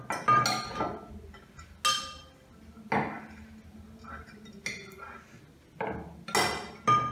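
Metal spoons clinking against glass mixing dishes as glue and borax solution are stirred into slime: a series of sharp, briefly ringing clinks at uneven intervals.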